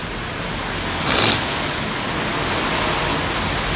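Steady hiss of background noise with no words, growing slightly louder, and a short louder rush of noise about one and a half seconds in.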